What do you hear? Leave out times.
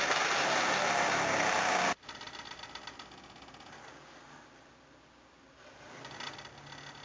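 Hydraulic vibratory compactor attachment on an excavator pounding into the ground, a loud, dense, steady noise with the excavator's engine underneath.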